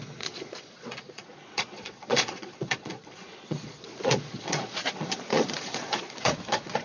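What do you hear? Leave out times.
Irregular clicks, knocks and rattles of flexible conduit and its connector fitting being handled and pushed into a metal electrical box while wiring a pressure switch.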